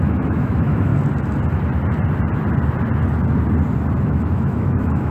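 Steady low rumbling background noise, even throughout, with no distinct events.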